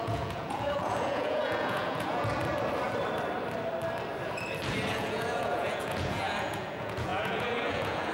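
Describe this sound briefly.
Indistinct voices echoing in a large sports hall, with scattered thuds of small juggling balls dropping and bouncing on the hard floor.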